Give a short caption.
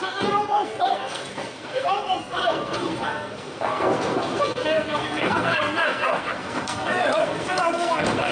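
Bowling alley din: balls rolling down the lanes and pins crashing with sharp clatters, under steady chatter of voices.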